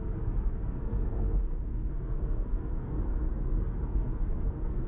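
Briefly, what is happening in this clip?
A car being driven: a steady low rumble of road, tyre and engine noise.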